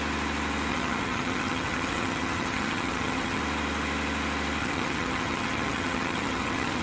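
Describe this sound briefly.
Gardner 6LW six-cylinder diesel engine running steadily on a test stand, with an unchanging low engine note.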